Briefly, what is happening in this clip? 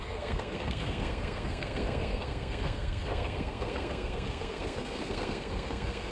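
Mountain bike tyres rolling steadily over a dirt trail, with a constant low rumble and scattered small clicks and rattles from the bike.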